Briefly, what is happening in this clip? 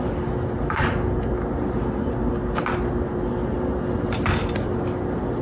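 Three plastic bottles set down one after another into a plastic tray on a counter.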